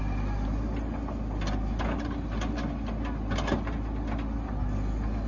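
JCB backhoe loader's diesel engine running steadily while it works, with a few short sharp knocks in the middle.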